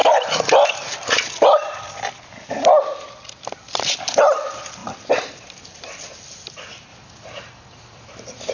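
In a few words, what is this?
dog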